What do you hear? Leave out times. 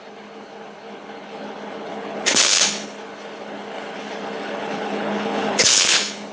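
Welder tack-welding thin sheet steel.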